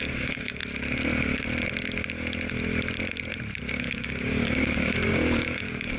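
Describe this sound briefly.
Off-road motorcycle engine revving hard and falling back as the rider works the throttle, with short cuts in power a few times, amid clattering and knocking from the rough, muddy ground.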